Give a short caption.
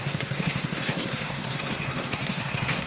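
Small fish deep-frying in hot oil in a pot, a steady sizzle flecked with dense crackling. A steady low hum runs underneath.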